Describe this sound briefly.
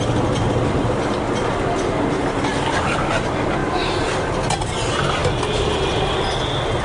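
A flat metal spatula stirring thick chicken curry in a large steel kadhai, giving a few sharp clinks and scrapes against the pan, over a steady low rumble.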